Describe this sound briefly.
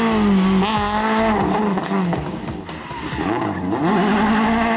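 Rally car engine driven hard through the gears: its pitch climbs in runs and drops back at each gear change.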